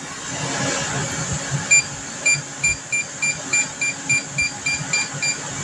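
Air conditioner control panel beeping in a fast run of short, identical beeps, about four a second, starting about two seconds in as its buttons are worked. Under it the 12-volt DC roof air conditioner's fan and compressor run steadily in eco mode.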